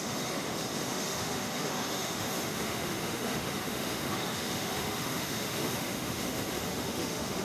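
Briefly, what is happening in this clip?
Steady roar of ocean surf, with heavy waves breaking and white water rushing.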